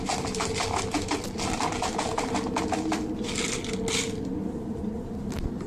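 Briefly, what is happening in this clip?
Dry cat kibble poured into a plastic bowl.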